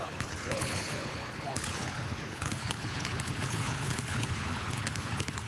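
Several basketballs bouncing on a hardwood court, irregular thuds overlapping and echoing around a large empty arena, with brief sneaker squeaks now and then and players' voices in the background.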